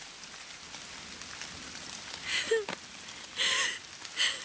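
Steady rain falling, with a few short crying sobs and gasps in the second half.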